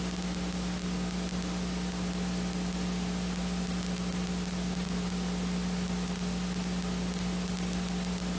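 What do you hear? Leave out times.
Steady hiss with a constant low hum and faint crackles: the background noise of a silent home-movie transfer, with no sound from the scene itself.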